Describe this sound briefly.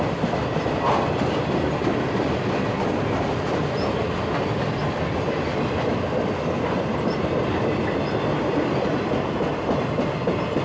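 Freight train of loaded flatcars rolling past close by, steel wheels clattering over the rail joints without a break.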